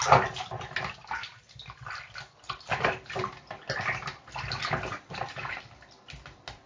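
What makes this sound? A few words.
water splashing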